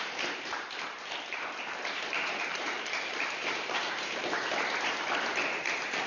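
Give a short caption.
Applause from a small group in a hall.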